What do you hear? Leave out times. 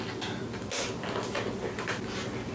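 Tight disposable gloves being pulled onto the hands.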